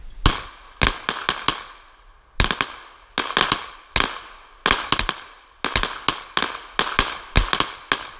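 Semi-automatic pistol fired in quick strings of shots, about two dozen in all, with short pauses between groups. Each shot is sharp and followed by a short echo.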